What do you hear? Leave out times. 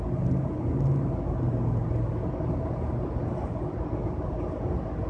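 Steady low rumble and drone of a moving passenger vehicle's cabin, heard from inside.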